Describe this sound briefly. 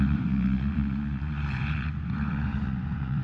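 A pack of racing quads, mostly 450cc four-strokes, running hard round a grass track, engine pitch repeatedly rising and falling as they accelerate and back off through the turns.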